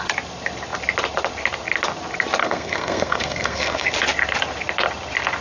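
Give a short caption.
A Virginia opossum chewing cat food.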